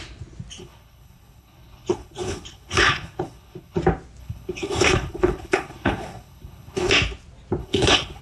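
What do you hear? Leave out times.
Kitchen knife cutting a peeled potato into cubes on a wooden cutting board: irregular knocks of the blade striking the board, with short pauses between runs of cuts.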